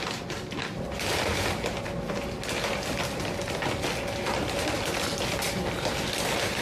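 Close-up eating sounds: chewing and handling food, made up of irregular small clicks and crackles.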